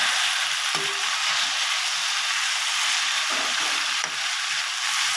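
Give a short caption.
Chicken pieces with garlic and onion sizzling in hot oil in a metal wok as they are stir-fried: a steady frying hiss with scattered scrapes and knocks of a metal spatula against the wok.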